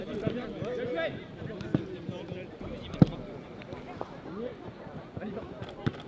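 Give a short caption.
Distant shouts and calls of football players on the pitch.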